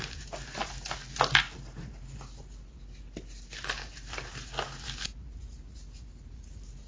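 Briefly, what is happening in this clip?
Dry, powdery blocks being crushed and crumbled by hand: crunching and crackling as they break, with loose powder sifting and rustling through the fingers. It comes in spells broken by a few quieter pauses.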